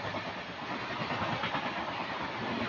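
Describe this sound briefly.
Passenger coaches of an express train passing at speed: a continuous rumble and clatter of wheels on the rails that swells and eases in waves.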